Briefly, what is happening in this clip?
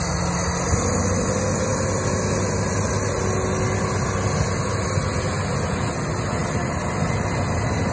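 Heavy farm machinery running steadily at harvest: the diesel engines of a tractor pulling a grain cart and a Case IH combine harvesting corn.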